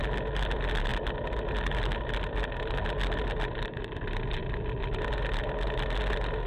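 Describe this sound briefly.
Loud, steady wind buffeting on the microphone of a camera carried on a moving touring bicycle, a deep unbroken rumble with no letup.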